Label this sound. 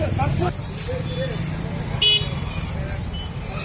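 voices and engine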